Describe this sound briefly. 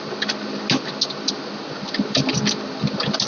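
Scattered sharp clicks of a computer keyboard and mouse being operated, irregular and spaced out.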